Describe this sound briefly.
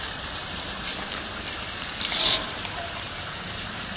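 A horse being washed by hand: a steady watery hiss.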